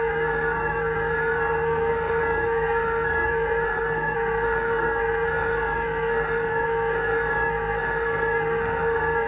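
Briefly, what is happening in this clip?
Electric motor of a diver propulsion vehicle (underwater scooter) whining steadily underwater.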